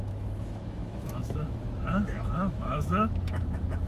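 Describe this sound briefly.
Car cabin noise while driving slowly.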